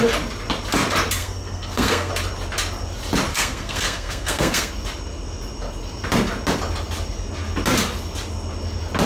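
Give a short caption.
Boxing gloves punching a hanging heavy bag.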